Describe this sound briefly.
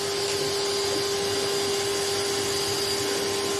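Wet and dry vacuum cleaner motor running steadily at high speed, a constant whine over rushing air.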